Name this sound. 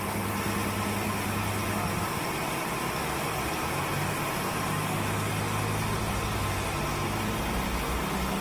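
milling machine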